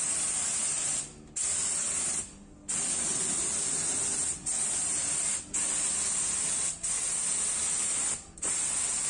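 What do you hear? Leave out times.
Compressed-air spray gun with a 2.0 nozzle spraying 2K protective coating.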